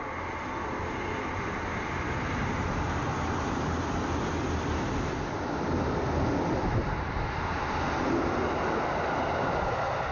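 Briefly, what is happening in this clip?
Tokyo Metro 15000-series electric train running alongside the platform with a steady rumble of wheels on rail.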